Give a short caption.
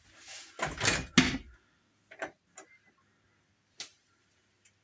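Wooden cabinet door handled by its knob.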